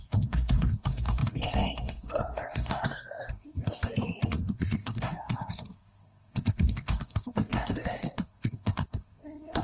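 Typing on a computer keyboard: quick runs of keystrokes, with a short pause about five and a half seconds in.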